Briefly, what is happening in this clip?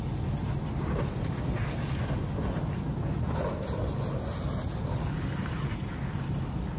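Fire engine's diesel engine running with a steady low drone.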